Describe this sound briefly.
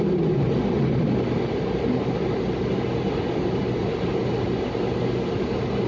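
Steady noise of an airliner's jet engines and rushing air, heard inside the cabin during the climb after takeoff.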